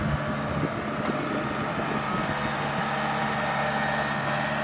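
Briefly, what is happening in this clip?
Rice combine harvester running steadily, its engine giving a constant low hum over the rattle of the machinery.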